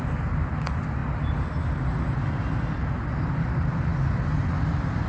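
Steady low rumble of outdoor background noise, with one faint click about half a second in.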